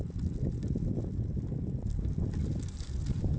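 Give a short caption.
Wind buffeting the microphone: a loud, uneven low rumble that swells and dips throughout.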